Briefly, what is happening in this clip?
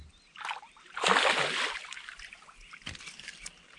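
Hooked bass splashing and thrashing at the water's surface beside a bass boat as it is reeled in, in several short bursts.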